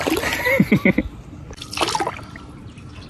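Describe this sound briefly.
Water splashing and trickling around a small boat on a stream, in a few short bursts.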